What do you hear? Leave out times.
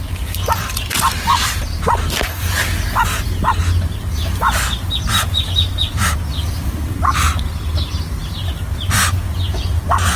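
Newly hatched ducklings peeping softly under the brooding hen: many short, faint calls in loose clusters, over a low steady hum.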